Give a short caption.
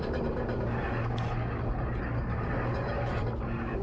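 Steady low drone of a boat's motor under wind and water noise on deck.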